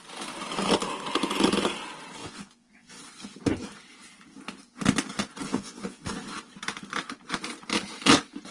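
Scissors cutting and scraping through packing tape on a cardboard box, with a tearing, scraping stretch about half a second in, then a run of sharp clicks and knocks as the cardboard is worked open.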